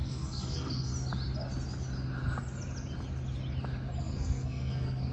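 Small birds chirping and singing in the trees, short high calls scattered throughout, over a steady low hum.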